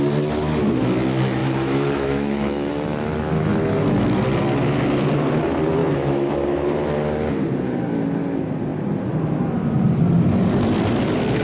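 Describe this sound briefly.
Racing motorcycles passing at speed, several engines running hard together, their notes rising and falling again and again as the bikes accelerate, shift and go by. The sound is loud and unbroken.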